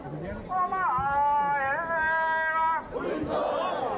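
Mikoshi bearers shouting: one long held call from about one to three seconds in, then many men's voices shouting together near the end.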